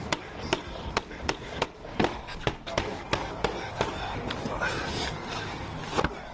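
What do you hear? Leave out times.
Repeated sharp thuds of a rubber medicine ball hitting a brick wall and the turf.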